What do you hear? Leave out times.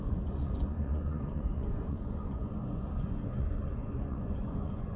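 Road and engine noise inside a moving car's cabin: a steady low rumble.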